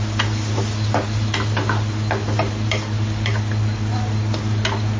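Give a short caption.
Sea cucumber and garlic frying in a wok, a steady sizzle over a low hum.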